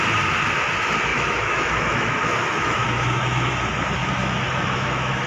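Diesel engine of a Hino intercity bus running as the bus pulls slowly past and away, its low drone under a steady hiss of tyres on rain-soaked pavement.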